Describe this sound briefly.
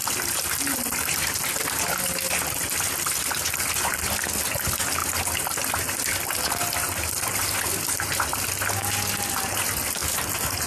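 Water drops falling and splashing into shallow standing water: a dense, steady patter of many small splashes.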